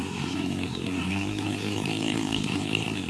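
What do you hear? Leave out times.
Two modified single-cylinder commuter motorcycles, a Hero Splendor and a Hero HF Deluxe, revving hard while they pull against each other on a rope in a tug-of-war, the near bike's rear tyre spinning in the dirt. The revs rise and fall repeatedly under full load.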